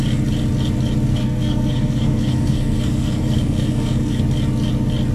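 A large mobile crane's diesel engine running steadily under a lift, with a high-pitched ticking chirp repeating about five times a second over it.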